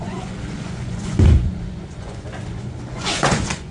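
A single dull thump about one and a half seconds in as a plastic-wrapped pack of suit fabric is set down on a table, then a short crinkle of plastic wrapping near the end.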